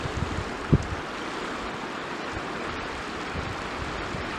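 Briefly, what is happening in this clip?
Shallow river rushing over stones: a steady hiss of moving water.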